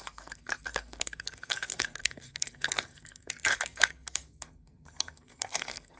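Holographic plastic film wrapping crinkling in an irregular run of crackles as it is handled and pulled open by hand.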